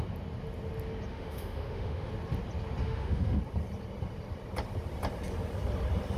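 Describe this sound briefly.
Two-car Class 156 diesel multiple unit passing slowly, its underfloor diesel engines rumbling and its wheels clicking over rail joints.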